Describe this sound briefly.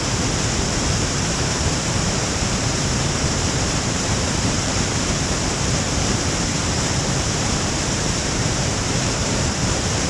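Moonlight Falls, a waterfall sliding down a granite face and splashing into the pool at its foot: a steady, unbroken rush of falling water.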